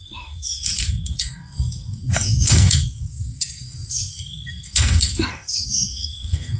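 Small birds chirping in short calls, with about five sharp clicks spread through, the loudest about two and a half seconds in, over a low rumble.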